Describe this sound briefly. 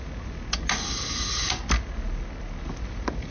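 Leaf shutter of a Konica Pearl III folding camera being cocked and fired by hand: a series of sharp mechanical clicks.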